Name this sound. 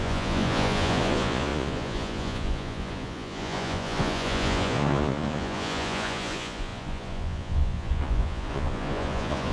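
surf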